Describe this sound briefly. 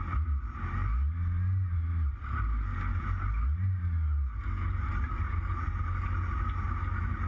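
Yamaha R6's inline-four engine running at low revs as the motorcycle rolls along slowly, heard close from a handlebar-mounted camera.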